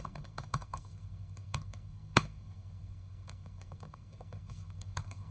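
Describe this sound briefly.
Typing on a laptop keyboard.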